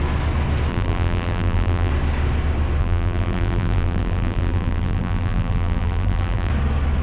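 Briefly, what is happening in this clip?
Diesel engine of a 2005 Ingersoll Rand SD-100D 84-inch single-drum roller running steadily with a heavy low rumble as the machine drives over dirt.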